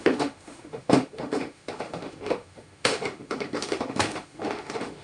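Irregular clicks and taps from small parts being handled by hand while plumbing in a misting system.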